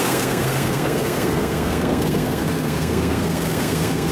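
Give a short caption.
Motorboat engine running steadily under wind buffeting the microphone and waves splashing against the hull.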